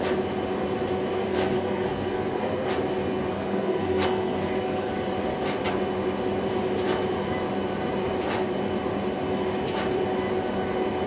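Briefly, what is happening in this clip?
HP Designjet 5000ps large-format inkjet printer printing.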